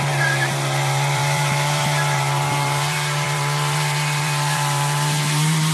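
Motorcycle engine running at steady high revs, its pitch held almost level and rising slightly near the end.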